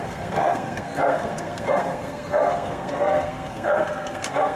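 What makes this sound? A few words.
crossing bell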